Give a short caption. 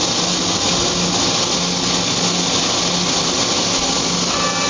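CNC milling machine cutting an aluminium part with an end mill: a steady machining hum over a high hiss.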